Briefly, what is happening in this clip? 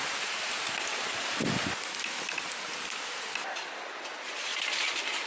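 Small wood fire crackling under a cooking pot: scattered sharp pops and snaps over a faint steady hiss.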